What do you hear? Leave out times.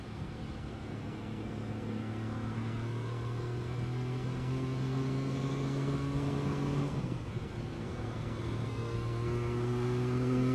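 Triumph 900 three-cylinder engine through a Motad Venom 3-into-1 exhaust with the baffle removed, heard from the rider's seat while accelerating.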